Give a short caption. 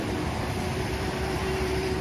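Steady low rumble of outdoor city noise, without a break.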